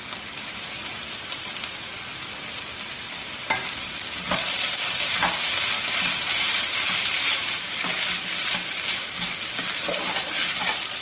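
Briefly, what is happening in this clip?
Egg fried rice sizzling in a nonstick pot while a spatula stirs and scrapes through it, with occasional sharp taps of the spatula on the pot.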